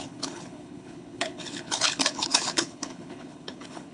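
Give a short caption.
A utensil scraping thick cake batter out of a glass mixing bowl.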